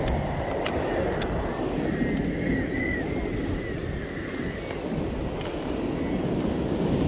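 Surf breaking and washing over the shore rocks, mixed with wind buffeting the microphone, as a steady loud noise. A few sharp clicks come in the first second and a half.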